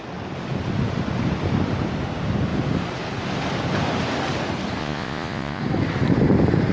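Sea surf breaking and washing in over shoreline boulders, a steady rush that swells in surges, the loudest near the end. Wind buffets the microphone underneath.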